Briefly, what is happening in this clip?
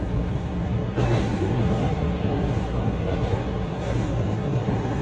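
Toronto Bombardier T1 subway car running on the rails, a steady rumble and rail noise heard from inside the car.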